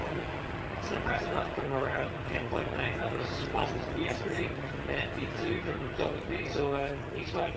Silverstone Circuit, Towcester, UK - british motorcycle grand prix 2022 ... moto three ...
british motorcycle grand prix 2022 ... moto three qualifying two ... outside of copse ... dpa 4060s clipped to bag to zoom h5 ...